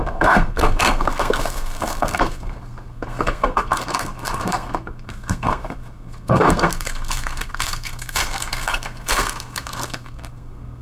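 A cardboard trading-card box handled and opened, then a foil card pack torn open and crinkled. The noise comes in bursts of crackling, with a sharper knock about six and a half seconds in.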